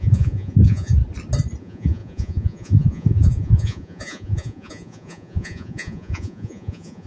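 A metal fork clicking and tapping against a plate as fish is picked apart, in many small, irregular clicks mixed with soft, low knocks and eating sounds.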